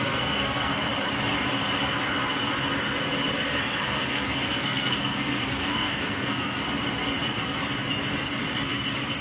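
HO scale model freight cars rolling steadily along the track, a continuous rolling rumble from the wheels on the rails with a faint steady whine.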